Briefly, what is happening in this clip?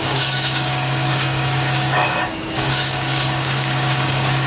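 CNC milling noise from an end mill cutting steel.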